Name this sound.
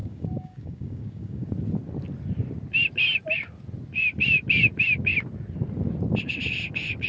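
whistling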